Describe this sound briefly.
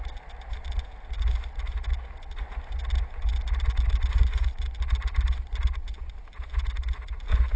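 Wind buffeting a helmet-mounted camera's microphone while riding a mountain bike down a dirt trail, with a steady hiss of tyres rolling on dirt and a few knocks from bumps.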